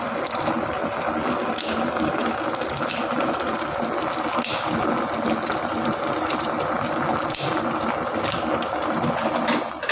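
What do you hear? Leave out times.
Soup boiling hard in a metal pot: a steady bubbling hiss with scattered light clicks and taps.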